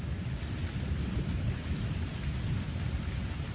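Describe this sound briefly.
Thunder rumbling almost without a break over steady rain.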